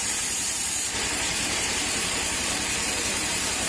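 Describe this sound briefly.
Large band-saw sawmill running steadily, its blade cutting through palm-trunk wood as logs and planks are fed along the table.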